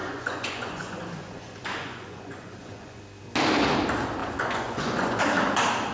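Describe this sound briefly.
Table tennis ball ticking again and again on the table and bat between points.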